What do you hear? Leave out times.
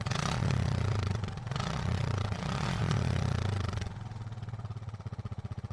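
Off-road vehicle engine idling with a steady pulse.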